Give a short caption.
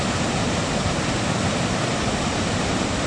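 Suuçtu waterfall running high: a steady rush of falling, churning white water.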